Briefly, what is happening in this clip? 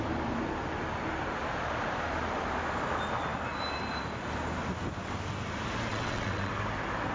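Busy city street traffic: cars and buses running and passing in a steady wash of road noise, with a low engine hum underneath and a few brief high squeaks.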